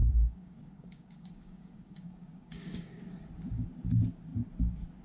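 Pistol parts being handled for reassembly: a SIG P320 slide, barrel and recoil spring picked up and fitted, with a dull knock just after the start, scattered light metal clicks and a few more knocks in the second half.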